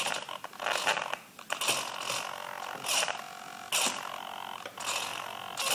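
Micro servo whirring in short bursts, about once a second, as it drives the foam flying wing's elevon up and down through its pushrod.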